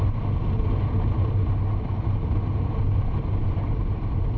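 Royal Enfield Bullet 500's single-cylinder engine running steadily on the move, a deep low hum under an even rush of wind and road noise.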